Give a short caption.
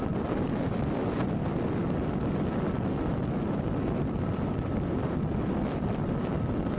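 Steady wind buffeting on the microphone of a camera mounted on a motorcycle at highway speed, with the motorcycle's engine and tyre noise underneath.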